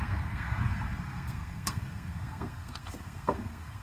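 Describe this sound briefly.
Scattered light clicks and ticks of hand tools and a wire connector being handled at a tractor's air-conditioning compressor clutch wiring, over a steady low rumble.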